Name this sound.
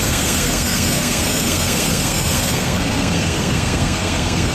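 belt sander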